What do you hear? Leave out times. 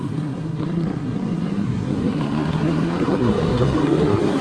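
Motorcycle ride in city traffic: steady wind and road noise on a helmet-mounted phone's microphone.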